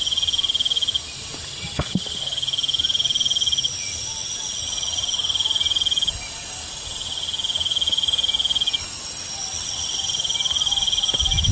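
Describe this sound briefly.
Insects chirping.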